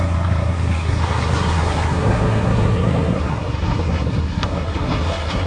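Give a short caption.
Motorcycle engine of a passenger tricycle (motorcycle with sidecar) running steadily while riding along the road.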